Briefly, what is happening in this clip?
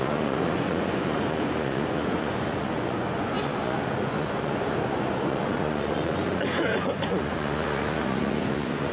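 Busy city street traffic: vehicle engines running with steady road noise.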